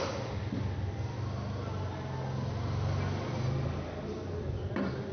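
Two chops of a butcher's cleaver through beef into a wooden log chopping block, one just after the start and one about five seconds in. Between them a low steady hum sounds in the background.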